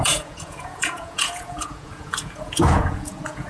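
A person eating crab with his fingers: faint wet chewing and lip-smacking with scattered small clicks, and one louder, longer mouth sound about two and a half seconds in.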